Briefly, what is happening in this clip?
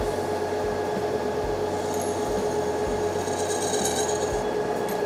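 Metal lathe running steadily, its motor and spindle giving a constant hum.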